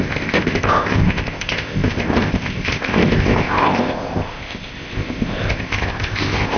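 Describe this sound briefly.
Mountain bike riding down a rough dirt trail: tyre noise over the ground with frequent rattling clicks and knocks from the bike, over a low rumble of wind on the microphone.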